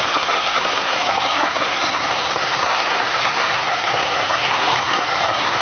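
Shallow water flowing and trickling steadily.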